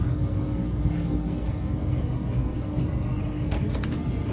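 Steady low rumble of store background noise with a constant hum, and a couple of light clicks near the end as packs of paper plates are handled on the shelf.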